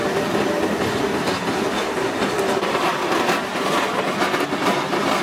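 Machinery of a continuous biochar pyrolysis plant running, a steady mechanical hum with irregular rattling clicks.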